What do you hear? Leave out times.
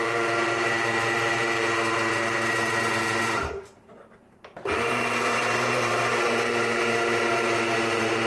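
Baratza Vario burr grinder's motor and flat burrs running with a steady, many-toned hum while the calibration screw is turned to bring the new burrs toward touching. Burr contact shows as a lower pitch and a faint, high-pitched chirp.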